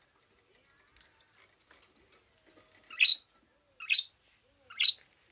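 Budgerigar giving three short, sharp chirps about a second apart, starting about three seconds in.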